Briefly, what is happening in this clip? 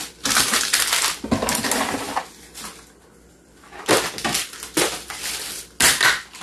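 Plastic bags and packaging crinkling and rustling in irregular spells as items are lifted out of a kitchen drawer, with a few sharp knocks of things being set down.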